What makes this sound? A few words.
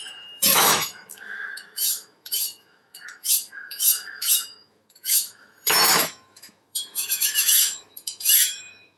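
knife honing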